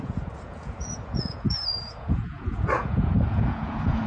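A dog barks once about three seconds in, over a low rumble of wind on the microphone and a few high chirps; a passing truck's low engine drone comes in near the end.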